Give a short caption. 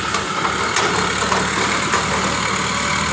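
Diesel engine of a pick-and-carry mobile crane running steadily as the crane hauls on a wrecked truck, with a few sharp knocks now and then.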